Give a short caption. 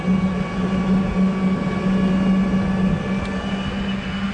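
Golf cart driving steadily along a paved road: a steady low hum from its drive, a faint thin whine above it that shifts slightly in pitch a few times, and rumble from the tyres on the road.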